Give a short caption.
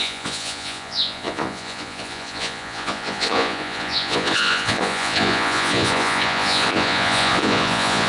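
A wooden rail and a rose gum inlay strip being handled and knocked against a workbench.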